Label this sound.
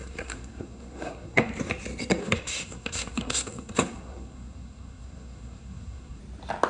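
slime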